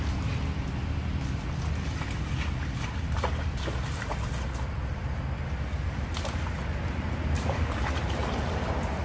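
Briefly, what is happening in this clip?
Steady low rumble of wind buffeting the microphone, with scattered faint clicks and small splashes over it.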